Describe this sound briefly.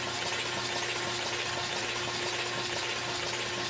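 Big-block Chevrolet 496 stroker being spun on a Simtester run-in stand without firing: a steady mechanical whir with a dense hiss of oil spraying from the engine.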